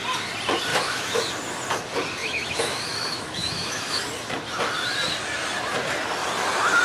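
Electric RC stadium trucks with 13.5-turn brushless motors running on a dirt track. Their motor whines rise and fall as they speed up and slow down, with scattered knocks from the trucks on the dirt, and a steadier whine near the end as one truck runs flat out.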